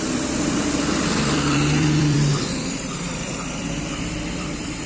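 Bus engine running under steady road noise. The engine note rises and grows louder about two seconds in, then eases off, as if the bus accelerates and then lifts off.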